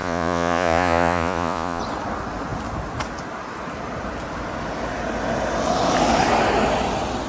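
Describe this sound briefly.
Road traffic: about four cars pass one after another, each swelling up and fading away, over a steady low wind rumble on the microphone.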